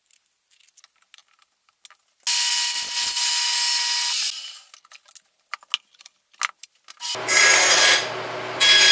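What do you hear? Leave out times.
Workshop sounds.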